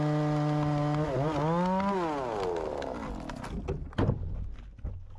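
Stihl chainsaw running at high speed, then dipping, rising and winding down over about two seconds. Then a run of sharp cracks and a heavy thud about four seconds in, with a second thump a second later, as the big dead fir tree falls and hits the ground.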